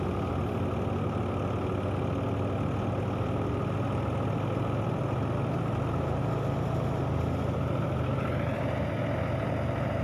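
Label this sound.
wheat thresher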